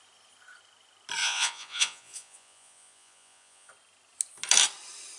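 Two short scratchy rubbing sounds, about one and four and a half seconds in, from fingers working tying thread on a fly hook held in a vise while the thread is secured. The first ends in a sharp click.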